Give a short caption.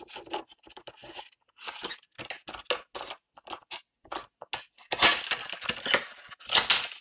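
Cardboard and plastic packaging being handled during unboxing: irregular rustles and scrapes.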